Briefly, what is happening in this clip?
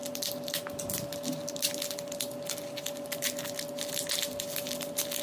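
A small plastic wrapper being crinkled and torn open by hand, in many short, irregular crackles, over a faint steady hum.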